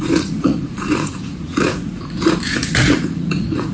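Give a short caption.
Close-up biting and chewing of breaded fried chicken: irregular crunches.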